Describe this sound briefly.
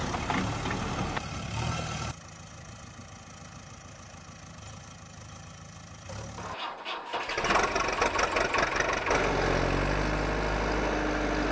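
Heavy-vehicle engine sound running steadily.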